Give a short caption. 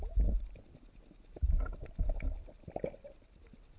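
Muffled underwater rumbling and irregular soft knocks of pond water moving around a submerged camera.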